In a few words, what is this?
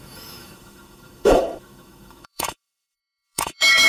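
chime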